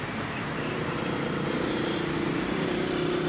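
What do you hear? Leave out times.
Road traffic going by.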